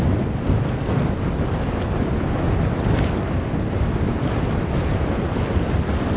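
Wind buffeting the camera's microphone: a loud, steady, low rumbling wind noise.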